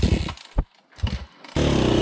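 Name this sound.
dirt bike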